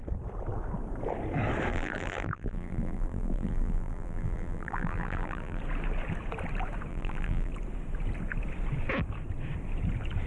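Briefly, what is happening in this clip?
Seawater sloshing and slapping against a surfboard and a GoPro camera at the water's surface, with many short splashes and wind on the microphone.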